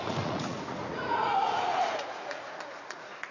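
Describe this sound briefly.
A handball bouncing repeatedly on a wooden sports-hall floor amid voices calling out across the hall.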